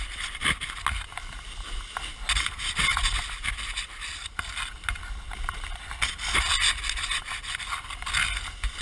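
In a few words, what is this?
skis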